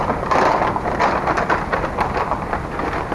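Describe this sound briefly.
Brown paper bag and paper food wrappers rustling and crinkling as the wrappers are crumpled and stuffed into the bag, in irregular crackly bursts.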